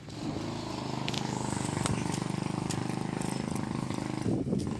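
A small engine running steadily, coming in about half a second in.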